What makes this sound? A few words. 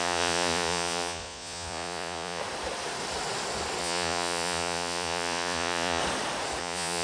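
ocean waves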